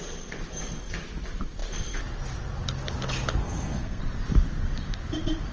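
Footsteps in flip-flops going down stairs, with scattered clicks and knocks and a single heavier thump about four seconds in.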